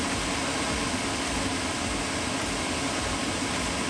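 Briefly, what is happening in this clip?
Amano inverter-driven industrial dust collector's fan motor running up to speed.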